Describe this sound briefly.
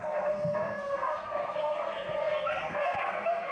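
A pack of beagles baying continuously while running a rabbit, several dogs' voices overlapping.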